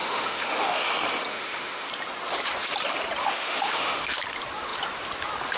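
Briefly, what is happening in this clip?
Small waves lapping and sloshing against concrete breakwater blocks at the water's edge, with a few brief splashes.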